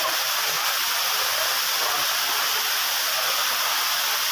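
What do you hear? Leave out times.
Steady murmur of a crowd: many faint voices blending into an even rushing hiss.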